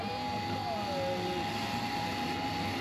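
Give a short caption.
Engines of many full-size demolition derby cars running and revving at once, loud and continuous.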